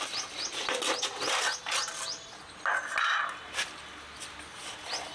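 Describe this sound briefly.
A metal tin of freshly made wood charcoal being opened and its lumps handled.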